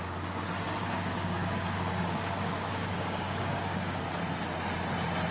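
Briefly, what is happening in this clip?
Large crawler bulldozers' heavy diesel engines running steadily under load, with other mining machines working in the first part.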